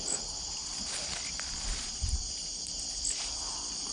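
Steady night chorus of crickets and other insects, a continuous high chirring, with a brief low bump about halfway through.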